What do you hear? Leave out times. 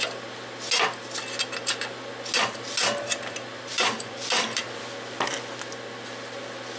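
A steel screwdriver clicking and clinking irregularly against the metal of a stripped-down Briggs & Stratton engine block while prying at a stubborn valve, with sharp metal taps coming singly and in quick clusters.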